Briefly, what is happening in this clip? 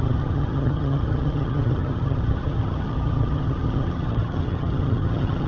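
Ford Festiva's stock 63 hp four-cylinder engine, heard from inside the car, pulling hard under load with a steady drone while towing a trailer up a steep grade.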